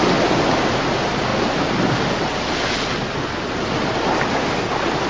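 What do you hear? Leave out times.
Sea surf breaking and washing over shore rocks.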